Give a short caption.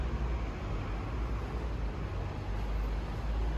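Steady road traffic noise with a heavy low rumble.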